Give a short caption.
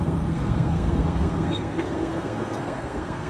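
Large Caterpillar crawler bulldozer's diesel engine running steadily under load as the dozer pushes earth with its blade.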